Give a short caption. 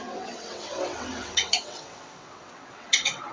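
Pastry brush clicking against the rim of a plastic cup of glaze as it is dipped and tapped off.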